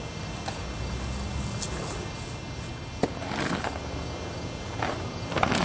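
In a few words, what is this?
flag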